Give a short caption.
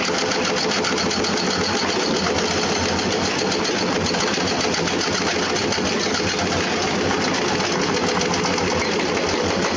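Diesel excavator engines running, with the fast, steady clatter of a hydraulic rock breaker on a Komatsu PC200 hammering limestone.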